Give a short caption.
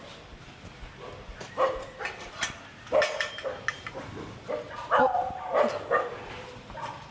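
Dogs barking and yipping, many short barks in quick succession.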